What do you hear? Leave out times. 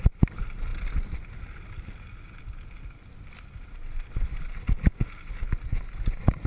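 Mountain bike descending a dirt trail at speed: steady wind rumble on the microphone over tyre and drivetrain noise, with sharp knocks and rattles as the bike hits bumps.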